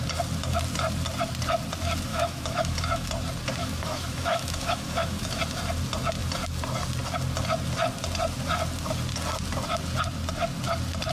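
Chopped onion sizzling in hot oil in a non-stick wok, stirred with wooden chopsticks that scrape and tap the pan in a steady rhythm, over a low steady hum. The onions are being fried until their edges brown, before the minced meat goes in.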